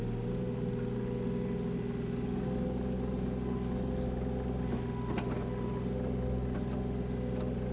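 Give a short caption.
Takeuchi TL025 compact excavator's engine running steadily with a steady whine while the machine works at pulling fence posts, with a few sharp cracks.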